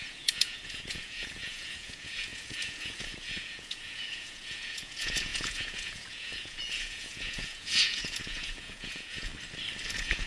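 Mountain bike rolling over a dirt singletrack, heard from a camera on the bike: a steady rattle with frequent clicks and sharper knocks over bumps, and a low rumble joining in about five seconds in.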